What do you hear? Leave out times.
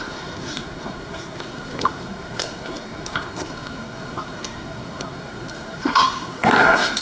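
Scattered sharp clicks, snaps and scrapes of a knife and pincers prying the worn sole and its small brass tacks off a cowboy boot.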